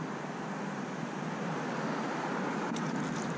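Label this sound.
fish splash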